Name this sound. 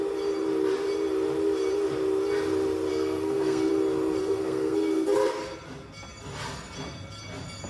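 steam whistle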